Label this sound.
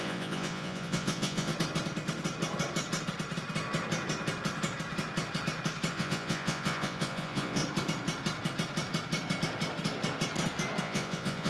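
motorcycle engine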